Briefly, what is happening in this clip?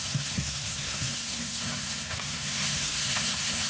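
Bacon rashers sizzling in a griddle pan on a portable gas camping stove, a steady frying hiss.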